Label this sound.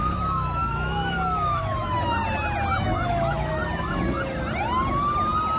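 police siren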